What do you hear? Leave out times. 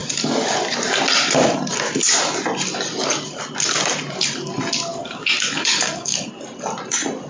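Close-up eating sounds: wet chewing, lip smacking and sucking as meat is eaten off the bone by hand, a dense run of small clicks and smacks.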